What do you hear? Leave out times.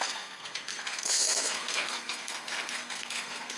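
Small dog's claws clicking and pattering on a hardwood floor as it walks about and away, many light irregular clicks.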